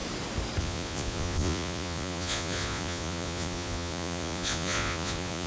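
A few faint, scattered clicks and one soft knock about one and a half seconds in: small handling noises as a tomato and knife are moved about over a countertop, with quiet room tone between.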